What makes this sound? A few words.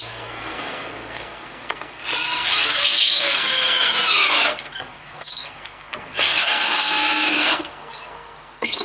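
power drill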